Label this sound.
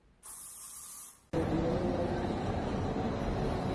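hairspray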